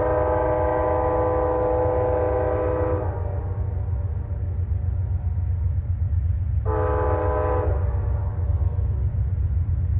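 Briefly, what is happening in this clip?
An approaching diesel locomotive sounding its multi-chime air horn in a series of blasts.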